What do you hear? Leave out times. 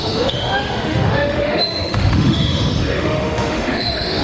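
Basketball being dribbled on a hardwood gym floor, with short high sneaker squeaks and players' and spectators' voices ringing in a large hall.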